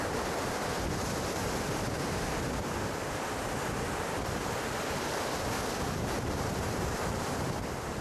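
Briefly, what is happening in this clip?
Small surf breaking and washing up a sandy beach in a steady, continuous rush, with wind buffeting the microphone.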